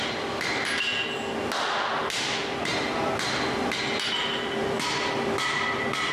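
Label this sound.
hammer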